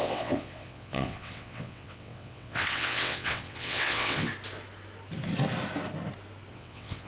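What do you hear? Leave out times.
Handling noise as the disc cases and chipboard box are moved about and set down.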